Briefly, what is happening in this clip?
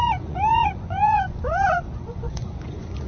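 Baby macaque calling for a missing companion.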